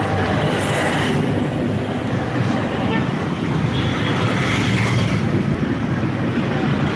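Steady outdoor street noise: a constant low rumble of road traffic, cutting in suddenly at the start.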